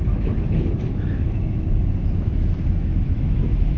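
A low, steady rumble of open-air background noise, with no distinct event standing out.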